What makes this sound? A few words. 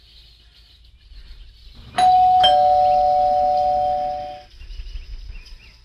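doorbell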